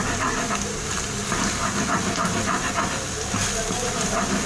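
Slotted spatula stirring and scraping scrambled eggs with onion and tomato around a frying pan in quick, uneven strokes, about three or four a second, over a faint steady sizzle.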